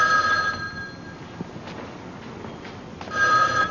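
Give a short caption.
A telephone ringing.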